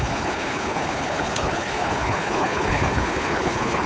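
Shallow river water running over stones, a steady rushing. A single small click about one and a half seconds in, and some low wind rumble on the microphone toward the end.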